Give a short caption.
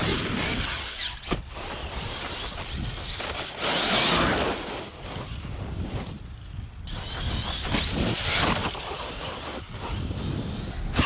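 Arrma Kraton EXB 1/8-scale RC monster truck driving hard on dirt.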